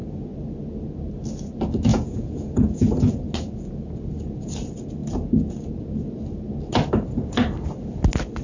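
A cat's claws scratching and catching on the sisal-rope posts and carpeted platforms of a cat tree as it climbs: an irregular run of scratches and knocks starting about one and a half seconds in.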